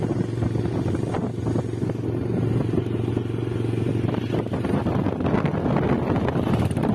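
Motorcycle engine running steadily while riding along a road, with wind buffeting the microphone.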